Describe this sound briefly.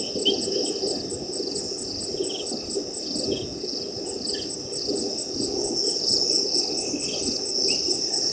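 Night chorus of crickets and other insects: a steady high trill over rapid, repeated short chirps.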